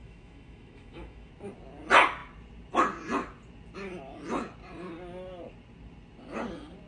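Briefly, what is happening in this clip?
Small black-and-tan terrier barking, about seven short, sharp barks spread out.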